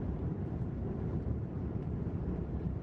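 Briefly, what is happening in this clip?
Airbus A330-300 cabin noise in flight: a steady, loud, low rush of airflow and jet engines.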